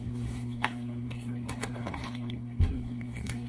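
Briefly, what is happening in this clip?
Mouth sounds of a man chewing a mouthful of spicy brisket sandwich.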